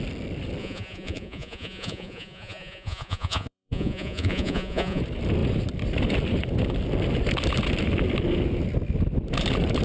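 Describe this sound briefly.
Mountain bike riding fast downhill on a gravel and dirt trail: wind buffeting a chest-mounted action camera's microphone over tyres crunching on gravel and the bike rattling.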